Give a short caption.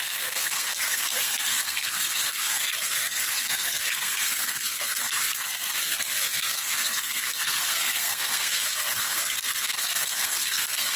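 Heavy rain falling steadily: an even hiss dotted with many small ticks of drops, over water rushing in a rain-swollen canal.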